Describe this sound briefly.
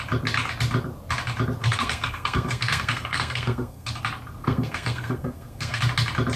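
Typing on a custom mechanical keyboard with Akko CS Matcha switches on a DZ60RGB board: quick runs of key clicks in bursts with short pauses. A steady low hum sits underneath.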